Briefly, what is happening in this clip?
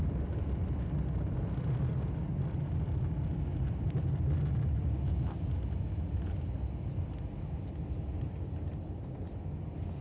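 Jet airliner's landing rollout heard from inside the cabin.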